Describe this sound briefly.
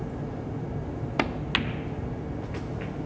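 A snooker cue tip strikes the cue ball with a sharp click.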